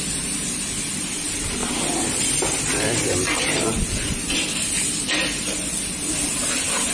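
Tempe frying in hot oil in a wok, a steady sizzling hiss, with a few short clatters of pans and utensils.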